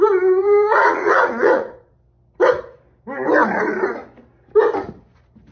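Great Dane puppy play-barking. It opens with one long, pitched, whining bark of about a second, then gives several shorter rough barks with pauses between them.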